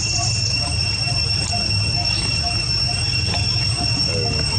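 Insects trilling steadily, two unbroken high-pitched tones over a continuous low rumble, with a few faint clicks.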